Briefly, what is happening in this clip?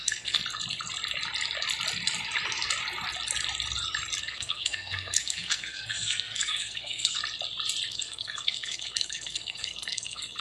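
Thick chicken afritada stew simmering in a pot, with a steady crackle of small bubbles popping at the surface.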